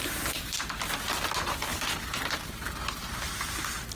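Crinkling and rustling of a diamond painting canvas's parchment-paper cover sheet as it is smoothed flat by hand, with scattered sharp crackles that thin out past the middle.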